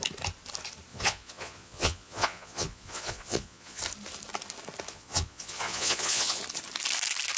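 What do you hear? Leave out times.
Thick white fluffy slime being pressed, folded and squeezed by hand in a plastic tub, making dense irregular crackling, crinkling and squelching clicks.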